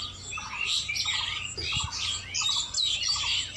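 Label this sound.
bird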